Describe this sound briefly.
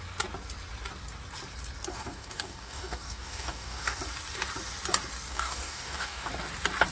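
Diced chicken tocino sizzling in its marinade in a frying pan, with a steady hiss, while metal tongs stir and turn the pieces, clicking and scraping against the pan at irregular intervals.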